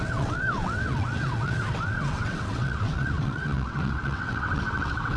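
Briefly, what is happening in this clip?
Loaded coal hopper cars of a freight train rolling past close by: a steady low rumble of steel wheels on the rails with occasional clacks.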